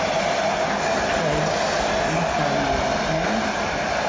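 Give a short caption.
Handheld hair dryer running steadily while blow-drying a wig: a constant rush of air with a steady hum.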